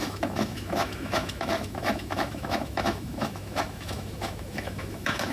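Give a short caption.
Quick small clicks and scrapes from the screws on a Bumprider ride-on board's arm hinge being screwed back in by hand, locking the tilt gear wheel in place.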